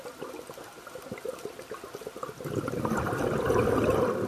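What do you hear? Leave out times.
Scuba regulator breathing underwater.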